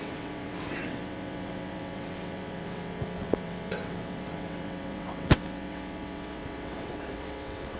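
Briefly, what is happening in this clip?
Steady electrical mains hum, with a few faint clicks and knocks.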